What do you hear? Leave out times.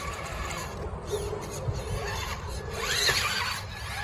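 Electric motors and gearboxes of RC scale rock crawlers whining as the trucks crawl over a boulder on a dirt trail, with the pitch shifting as the load changes.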